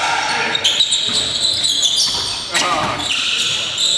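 Basketball game sounds on a gym's hardwood floor: the ball bouncing, sneakers squeaking, and players' voices calling out.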